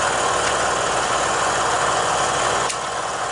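Scroll saw running with its blade stroking freely, not cutting wood: a steady mechanical drone with a low hum. One sharp click about two and a half seconds in.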